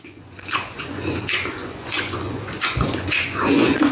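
A person chewing and biting food close to the microphone: irregular crunchy clicks, several a second, starting about half a second in.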